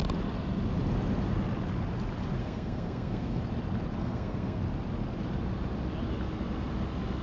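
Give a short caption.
Small outboard motor running with the skiff under way, a steady hum with a hiss of wind and water.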